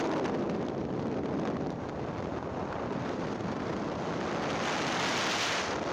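Wind rushing over a phone's microphone on a moving motorcycle, a loud steady rush with the motorcycle's engine and tyre noise underneath.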